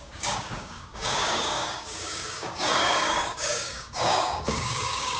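A man breathing hard in short, noisy gasps and snorts through the pain of a freshly scalded hand. A steady hiss starts about four and a half seconds in.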